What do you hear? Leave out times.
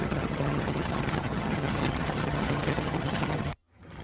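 A high-rise building implosion: demolition charges crackle and the collapsing structure makes a long, loud, continuous rumble.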